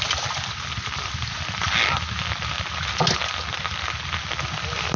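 Water pattering and dripping with a steady crackling hiss, with a short splash about two seconds in and sharp slaps near three and five seconds.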